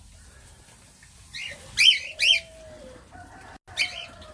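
Aviary birds calling: sharp, quick chirps, the loudest a pair about two seconds in and another near the end, over low drawn-out coos from doves.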